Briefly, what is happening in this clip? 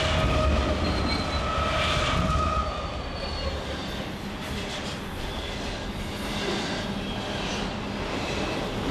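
Union Pacific double-stack intermodal train coasting downhill past.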